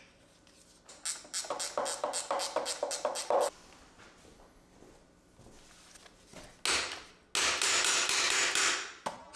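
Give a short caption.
Hammer blows on metal, knocking a drive shaft out of a car's manual transaxle by force rather than the proper way.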